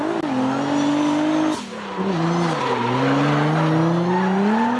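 Drift car sliding with its rear tyres spinning and squealing while the engine is held at high revs. The engine pitch holds, dips about two seconds in, then climbs slowly again.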